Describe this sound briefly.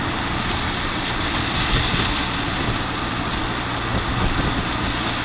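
Volkswagen Taigo small SUV driving past, with steady tyre-on-road noise over a low engine hum.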